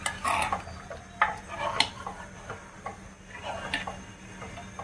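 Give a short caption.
Metal kitchen utensils clattering against pots and pans: irregular clinks and knocks.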